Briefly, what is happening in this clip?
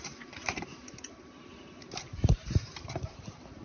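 Scattered small clicks and taps of handling.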